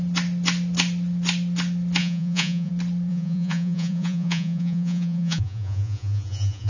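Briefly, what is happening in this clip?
Knife chopping fresh parsley on a cutting board.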